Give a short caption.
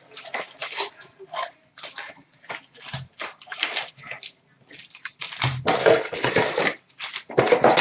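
Packs of 2016-17 Upper Deck Series 1 hockey cards being opened and sorted by hand: irregular taps and flicks of cards set down on a stack, with rustling and tearing of pack wrappers.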